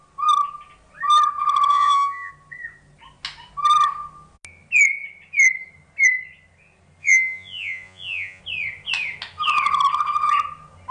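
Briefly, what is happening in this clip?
White-rumped shama singing loudly: clear held whistles alternating with fast down-sweeping notes and sharp clicks, in bursts of phrases separated by short pauses.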